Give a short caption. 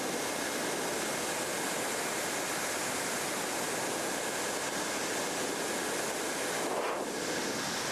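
Pet grooming blower (high-velocity dryer) blowing air through an Angora rabbit's wool: a loud, steady rush of air with a high motor whine.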